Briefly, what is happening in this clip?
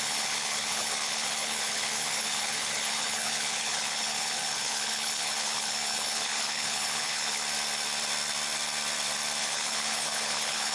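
Electric SDS rotary hammer drilling down into a concrete block with a long masonry bit, its motor and hammer action running steadily without a break.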